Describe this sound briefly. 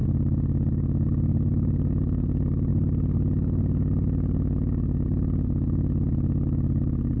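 Triumph Scrambler 1200 XC's 1200 cc parallel-twin engine running at low steady revs.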